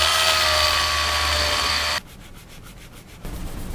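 Small handheld rotary tool running with a steady whine as it grinds a tiny 3D-pen plastic part, stopping abruptly about two seconds in. Near the end the part is rubbed back and forth on sandpaper.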